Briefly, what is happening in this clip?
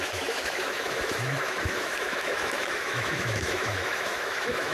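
Steady, even rushing of flowing water, as from a small stream, heard faintly.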